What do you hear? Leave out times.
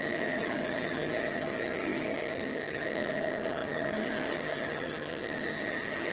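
Shark vacuum cleaner running steadily over carpet.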